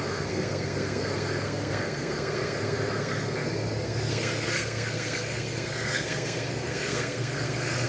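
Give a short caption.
Airbus A320 jet engines running steadily at idle on the ground, a constant hum under a high whine.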